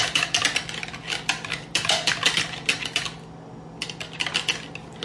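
Wire whisk beating raw eggs in a plastic measuring jug: fast clicking and tapping of the wires against the jug, stopping about three seconds in, then a shorter run of clicks a moment later.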